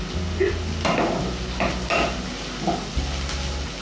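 A wooden spatula stirring and scraping food in a frying pan, with food frying in the pan. There are a few short scrapes and clinks.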